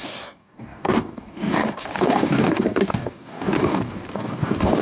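Dug soil and clods of earth tipped from a flexible plastic tub into a metal wheelbarrow. From about a second in there is an irregular run of crumbly crunching and dull knocks.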